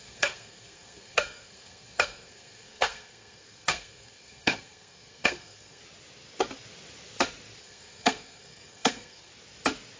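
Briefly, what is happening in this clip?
A hand tool striking bamboo in steady blows.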